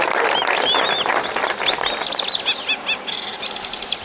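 A crowd of people clapping for a couple of seconds, the claps thinning out, while birds chirp in short high calls throughout.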